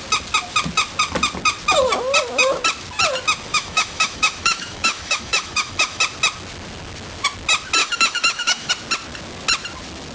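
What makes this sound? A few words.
squeaky toy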